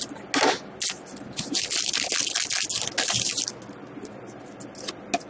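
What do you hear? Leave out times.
Foil wrapper of a Panini Titanium hockey card pack crinkling in sharp bursts as it is torn open and the cards are pulled out.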